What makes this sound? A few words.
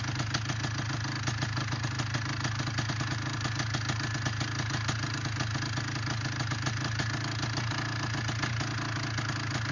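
ATV engine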